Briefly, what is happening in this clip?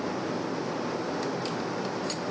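Steady loud rushing background noise of a kitchen.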